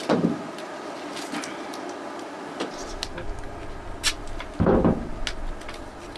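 Duct tape being pulled off the roll in short crackling rips, about half a second in and again more loudly past halfway. From about halfway a loud, gusty low rumble of wind buffeting the microphone covers everything and is the loudest sound.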